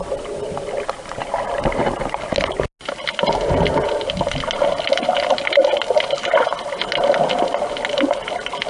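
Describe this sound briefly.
Underwater sound heard through a camera mounted on a speargun during a freedive: a faint, muffled water hiss with scattered small clicks and a few low thumps.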